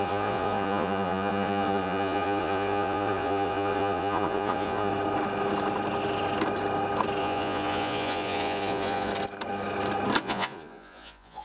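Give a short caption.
Benchtop drill press running steadily with a humming motor while a twist bit bores a hole into a plywood board.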